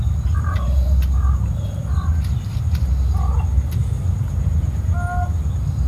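Short clucking calls of domestic fowl, coming every second or so, with one clearer call a little past four and a half seconds in, over a steady low rumble.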